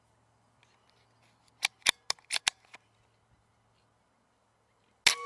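A quick run of about six sharp clicks around two to three seconds in, then a single sharp rifle shot near the end with a brief ringing tone as it dies away.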